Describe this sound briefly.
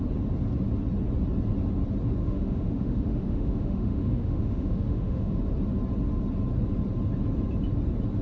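Steady airliner cabin noise by a window over the wing: the turbofan engines and airflow make a continuous low rumble with a faint steady whine above it, during the descent to land.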